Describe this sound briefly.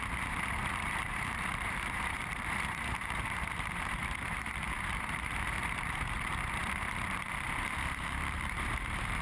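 Briggs & Stratton Animal single-cylinder four-stroke kart engine running on track, heard on board with steady wind rush over the microphone.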